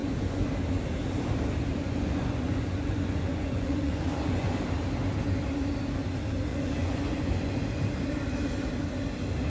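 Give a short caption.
Autorack freight train rolling past, its cars' wheels on the rails making a steady rumble with a constant droning tone.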